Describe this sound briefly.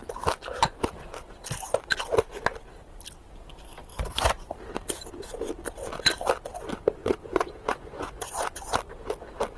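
Shaved ice being bitten and chewed, a dense run of crisp crunches with short pauses, with a metal spoon scraping through the ice in a glass bowl.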